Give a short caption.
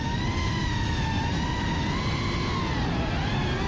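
Geprc Cinelog 35 6S quadcopter's motors and propellers whining, several tones drifting up and down in pitch over a rush of air.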